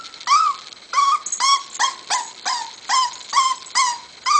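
A young puppy whimpering in a run of short, high-pitched whines, about two a second, each dropping in pitch at the end.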